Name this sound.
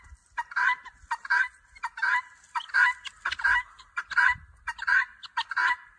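guinea fowl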